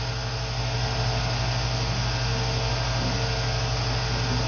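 Steady low electrical hum with an even hiss from a VHS tape playing through a television, with no programme sound on the tape.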